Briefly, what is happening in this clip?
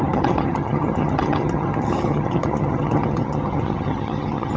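Steady road and wind noise from a bicycle ride on a road.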